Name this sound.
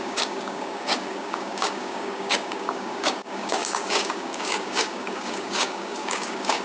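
slime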